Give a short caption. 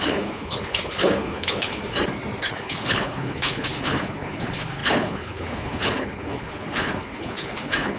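Metalworking shop noise: machinery running steadily under frequent sharp metallic clicks and knocks.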